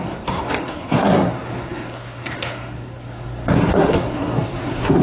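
Knocks, bumps and rustling of boxes, bags and a plastic ornament tube being moved about while someone rummages through stored items, about half a dozen separate clatters.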